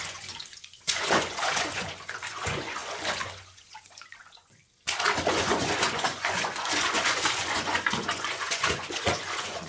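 Water running and splashing in two stretches. The first fades away about three seconds in. The second starts suddenly near the middle and cuts off just before the end.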